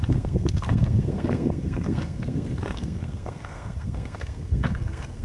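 Footsteps on dry, crusted desert sand as someone walks around with a handheld camera. The steps come irregularly over a low background rumble.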